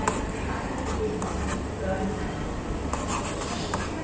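Stylus scratching and tapping on the pressure-sensitive screen of a Portronics Ruffpad 8.5E LCD writing pad as capital letters are written. It comes in short, faint strokes with a few sharper clicks.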